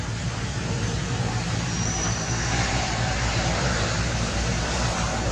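Steady rumble of a motor vehicle engine with road hiss, swelling slightly around the middle as if traffic were passing.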